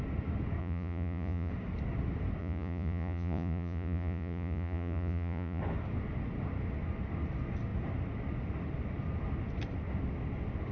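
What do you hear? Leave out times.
Keisei Skyliner express train running steadily at speed, heard from inside the car: a continuous low rumble of wheels on rail with a faint steady whine and a few light clicks.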